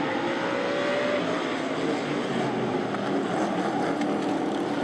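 A pack of Super Pro Truck race trucks' engines running together at racing speed, a loud steady wall of engine noise with single engine notes briefly rising above it.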